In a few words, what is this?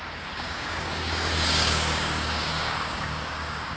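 engine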